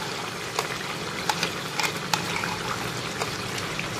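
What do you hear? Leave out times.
Mutton gravy bubbling and sizzling in hot oil in a kadhai on high flame, with frequent small pops and crackles, as a thick cashew, almond and fried-onion paste is spooned into it.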